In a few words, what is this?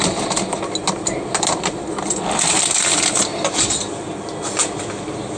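toy train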